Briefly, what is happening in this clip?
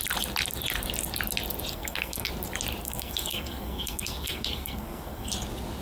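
Spatula stirring melted white chocolate and butter in a glass bowl.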